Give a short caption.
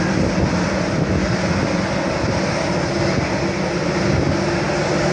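Boeing 787 jet engines spooling up to takeoff thrust, with a whine that climbs in pitch.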